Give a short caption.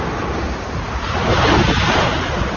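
Ocean surf breaking on a beach.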